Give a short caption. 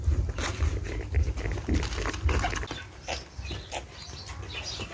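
Young broiler chicks breathing with short cough-like snicks at irregular intervals: the 'funny breathing' that the farmer takes for a normal sound at this growth stage, not chronic respiratory disease.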